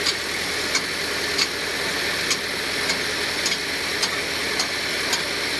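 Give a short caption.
Diesel tractor engines running steadily while chained tractors pull a stuck tractor-trolley.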